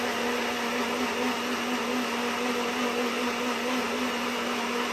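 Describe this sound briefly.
Nutribullet personal blender motor running steadily at one even pitch, blending a thick pepper and onion paste made without water.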